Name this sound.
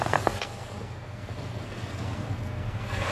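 skis on snow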